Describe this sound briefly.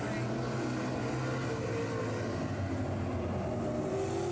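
Stock car engines running loud and steady at the race track, a continuous low rumble.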